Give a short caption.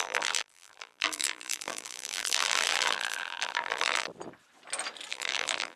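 Steel load chains rattling and clanking against the machine and the trailer's steel deck as they are hooked to the tie-down points and pulled tight, in irregular bursts with short pauses.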